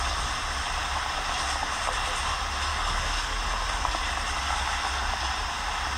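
Steady wind noise on the microphone outdoors: an even hiss with a low, fluttering rumble underneath.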